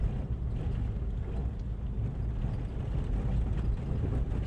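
Car driving on a mountain road, heard from inside the cabin: a steady, loud rumble of engine and road noise.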